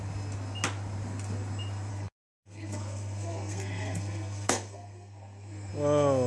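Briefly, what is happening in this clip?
Several sharp knocks of a metal baseball bat striking pitched balls, over a steady low hum.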